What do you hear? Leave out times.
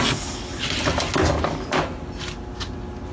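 Pool pump motor being handled and set down on a workbench: a brief scrape.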